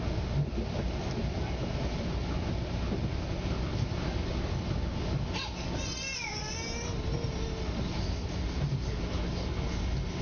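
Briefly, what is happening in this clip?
Metro-North commuter train running on elevated track, heard from inside the passenger car as a steady loud rumble with occasional clicks.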